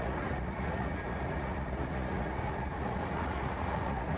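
Cabin noise of a Korean-built (Hyundai Rotem) MTR East Rail Line electric train running: a steady rumble of wheels and running gear. A high, thin steady whine comes in about halfway.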